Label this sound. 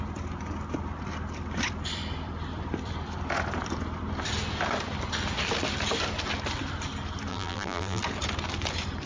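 dog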